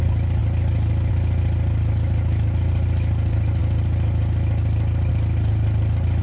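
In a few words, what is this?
outboard motor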